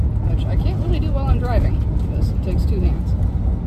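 Steady low rumble of a Roadtrek camper van's engine and road noise, heard from inside the cab while it is being driven. A woman's voice speaks briefly through the middle of it.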